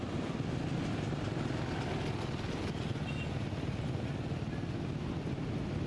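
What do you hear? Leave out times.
Many enduro motorcycle engines running together in a steady, loud drone.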